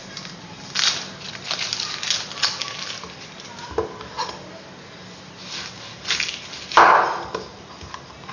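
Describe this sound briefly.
Damascus chef's knife cutting a red onion on a wooden cutting board.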